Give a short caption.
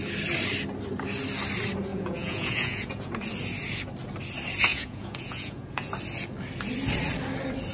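Wax scraper drawn along a ski base, stripping hardened ski wax left to soak in overnight.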